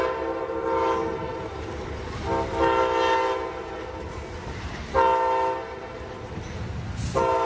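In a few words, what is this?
train horn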